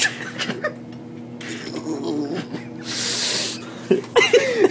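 Men laughing hard: wheezing, breathless laughter, with a loud hiss of under a second about three seconds in, then high, wavering laughing near the end.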